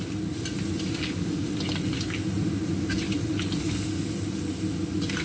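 Crab pieces sizzling in a stainless steel wok as a metal spatula stirs and tosses them, with irregular clinks and scrapes of the spatula against the wok. A steady low hum runs underneath.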